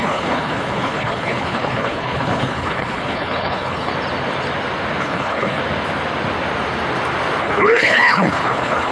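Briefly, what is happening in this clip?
Steady engine rumble over a wash of outdoor noise.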